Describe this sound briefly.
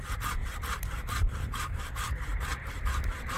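Hand saw cutting through wood in quick, even back-and-forth strokes.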